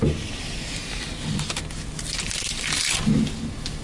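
Clear plastic protective film being peeled off a Nokia Lumia 720's unibody back cover, crinkling and crackling, loudest a little before the three-second mark. A short dull thump near the end as the phone is set down on the table.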